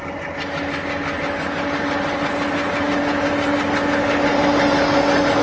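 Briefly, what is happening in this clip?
Twin WDM3A diesel locomotives, with ALCO 251 sixteen-cylinder engines, running under power as they approach.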